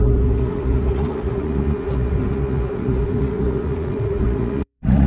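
Hitachi mini excavator's diesel engine running as the machine drives along, with a steady whine held over the engine note. Near the end the sound drops out briefly and returns as a heavier, lower engine rumble.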